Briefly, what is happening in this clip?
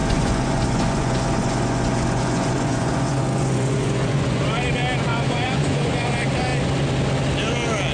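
Steady drone of a small plane's engine and propeller, heard from inside the cabin in flight.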